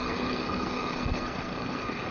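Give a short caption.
APC RS 1500 UPS running on battery: the inverter's steady hum with a high whine and its cooling fan.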